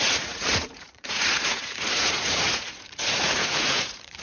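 Thin tissue paper crinkling and rustling as hands pull it open inside a box, in several bursts with short pauses.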